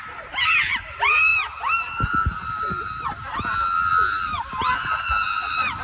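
A high-pitched voice screaming in a string of about six long held cries, each about a second, the pitch bending up at the start and dropping at the end.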